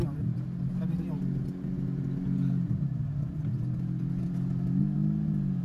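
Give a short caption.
Daihatsu Cuore's small three-cylinder engine running steadily at low revs while the car creeps along, heard from inside the cabin.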